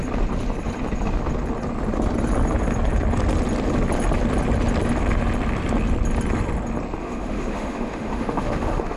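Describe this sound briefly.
Mountain bike rolling downhill on a loose gravel dirt road: tyres crunching over stones and the bike rattling, with wind rushing over the camera microphone.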